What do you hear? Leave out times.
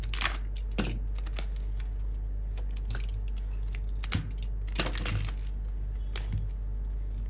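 Cellophane wrap on a cardboard perfume box being slit with a utility cutter and peeled off, with scattered crinkling and tearing.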